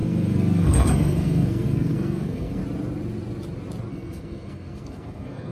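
A motor vehicle's engine rumbling close by, loudest about half a second in and then slowly fading away.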